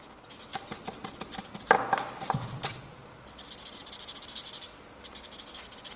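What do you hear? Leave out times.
Plastic marker pens and caps being knocked and set down on a table.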